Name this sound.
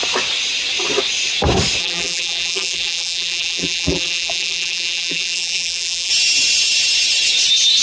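insects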